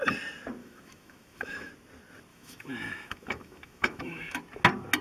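Metal clicks and knocks of a tractor brake housing being worked onto the splined brake shaft while the brake disc's splines are lined up with the shaft's, with short vocal sounds from the man working in between.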